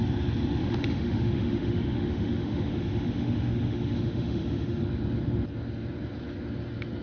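Distant heavy diesel engines of KamAZ trucks and a forage harvester running steadily, a low drone that drops in level about five and a half seconds in.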